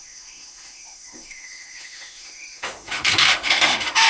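Steady high-pitched drone of insects with a few faint bird chirps. About three seconds in, it gives way to loud clattering and scraping of a corrugated metal sheet being handled, loudest near the end.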